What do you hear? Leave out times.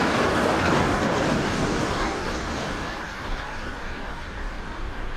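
Steam locomotive 58 311, a German class 58 three-cylinder 2-10-0 freight engine, hauling a train and coming closer.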